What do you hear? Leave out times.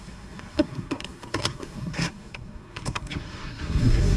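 A few light clicks.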